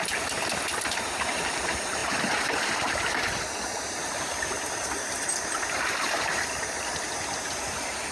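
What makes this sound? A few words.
sprinkler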